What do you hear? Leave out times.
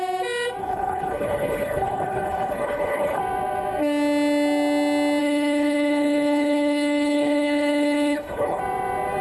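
Several emergency vehicles' two-tone sirens sounding together, each switching between a high and a low note.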